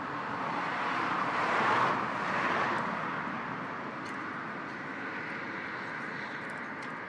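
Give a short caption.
Road traffic passing close by.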